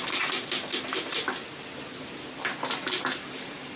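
Plastic trigger spray bottle spritzing water onto hair in a quick run of about ten short sprays, then a few more about three seconds in.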